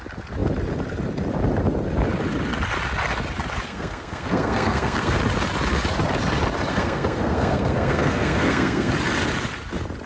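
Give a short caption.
Wind rushing over a phone microphone and skis sliding and scraping on groomed snow during a downhill ski run.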